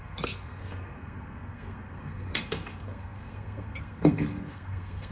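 Three light metallic clinks of a valve and tools knocking against an aluminium cylinder head during valve lapping, the last the loudest, over a steady low hum.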